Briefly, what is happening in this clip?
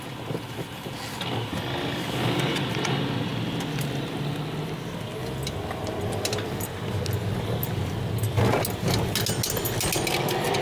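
Sport motorcycle engines running and pulling away, heard through the glass from inside a following car along with the car's own engine.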